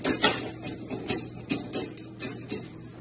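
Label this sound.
cat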